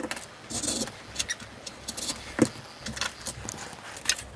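Scissors cutting and the handling of a printed paper pattern and fabric: irregular short snips, clicks and rustles.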